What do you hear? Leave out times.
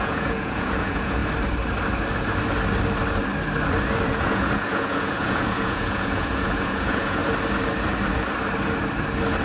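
Motorcycle engine running steadily on the move, with wind and road noise.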